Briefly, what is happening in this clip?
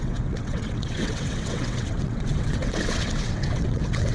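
Steady wind buffeting the microphone over water lapping against a kayak hull, with a few brief clicks scattered through.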